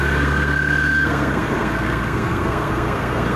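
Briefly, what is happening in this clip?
Motorcycle engine running on the move.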